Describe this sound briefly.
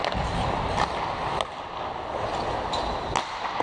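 Ice hockey play: skate blades scraping and carving the ice, with sharp knocks of sticks, puck and boards.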